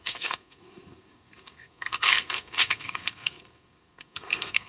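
Ruger SR40 pistol being handled: clicks, rattles and metal scraping from the slide and frame, in three short groups, the loudest about two seconds in.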